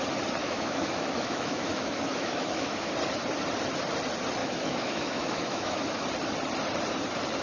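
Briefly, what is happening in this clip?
A small waterfall plunging into a rock pool: a steady, even rush of falling water that does not change.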